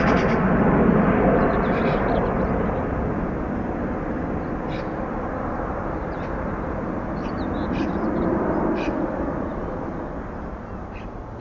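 Boeing 787 jet engines climbing away after takeoff: a broad, low jet noise that fades steadily as the aircraft recedes. Birds chirp briefly several times over it.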